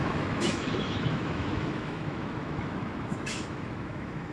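Steady rumbling background noise with two short high crackles, about a second in and near the end.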